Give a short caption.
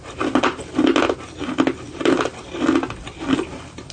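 Close-up chewing of baked edible clay: a dense, irregular run of crisp crunches.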